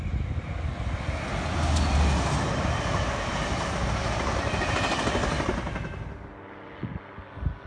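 Class 67 diesel locomotive passing close by with a train of passenger coaches: a heavy rumble loudest about one and a half seconds in as the locomotive goes under, then the rushing noise of the coaches. About six seconds in it drops away suddenly to a quieter background with a few thumps.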